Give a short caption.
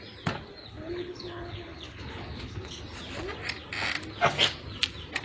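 Small birds chirping.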